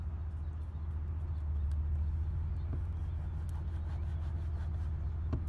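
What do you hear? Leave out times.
Steady low machine hum, like an engine or motor running nearby, with a few faint clicks scattered through it.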